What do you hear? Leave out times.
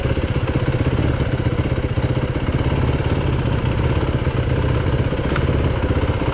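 Yamaha WR250F dirt bike's four-stroke single-cylinder engine heard from on board, ridden slowly on a rough trail with the throttle rising and falling. A few knocks and rattles from the bike come in over bumps.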